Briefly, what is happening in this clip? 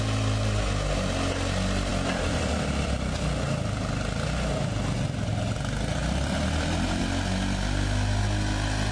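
Petrol-engine construction hoist running steadily as it winches a loaded material cage up the building.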